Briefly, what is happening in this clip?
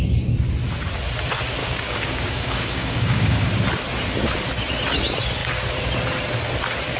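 Several wild birds chirping and singing in short phrases and trills, over a steady low rumble.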